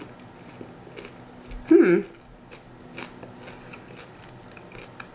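A person chewing a mouthful of tuna salad sandwich on toasted bread, with soft scattered crunching clicks. About two seconds in, a short hum from the eater.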